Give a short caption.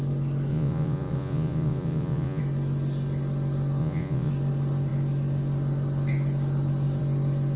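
A steady low machine hum with no change in level.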